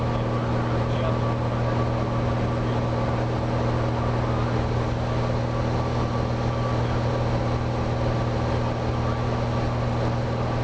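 Cessna 182's piston engine and propeller running steadily in flight, a constant low drone heard inside the cabin.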